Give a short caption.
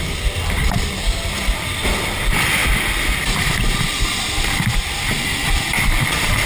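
Stunt scooter wheels rolling over wooden skatepark ramps, a steady rumble broken by sharp clacks of the scooter landing and hitting the ramp.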